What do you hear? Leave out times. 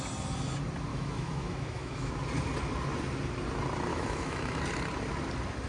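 Outdoor street ambience: a steady low rumble of road traffic.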